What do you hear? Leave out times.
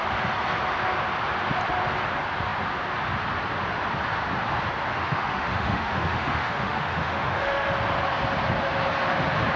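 Outdoor ambience on an open field.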